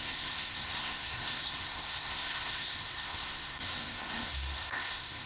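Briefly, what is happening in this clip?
Chicken pieces sizzling in hot oil in a non-stick kadai, stirred with a spoon that scrapes and knocks against the pan. A few sharp clicks stand out.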